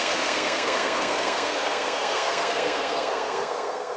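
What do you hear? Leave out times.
PKP EP07 electric locomotive hauling a single wagon, approaching and passing on the track with wheels running on the rails.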